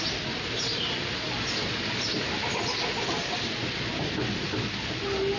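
Birds calling in the background, short high chirps repeating every second or so with a few lower clucking calls, over a steady hiss of room noise. A steady low tone comes in near the end.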